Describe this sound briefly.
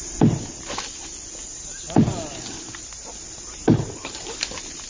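Axe chopping into tree roots.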